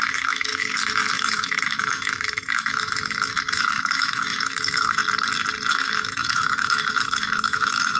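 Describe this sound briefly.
Espresso extracting from a Cafelat Robot manual lever machine's bottomless portafilter.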